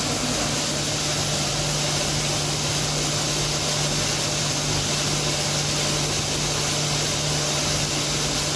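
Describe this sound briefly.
Circuit-board crushing and sorting machinery running: a steady din of motors, fans and crushing with a constant low hum.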